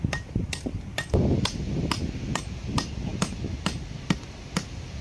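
Steady hammering, about two sharp strikes a second, the first two with a short ring.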